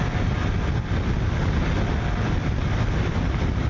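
Kymco AK550 maxi-scooter's parallel-twin engine under way at highway speed, its sound mixed into a steady rush of wind and road noise on the rider's microphone.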